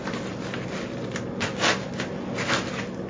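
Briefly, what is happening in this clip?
Plastic packaging bag crinkling and rustling and foam packing scraping as an all-in-one computer is worked out of its box.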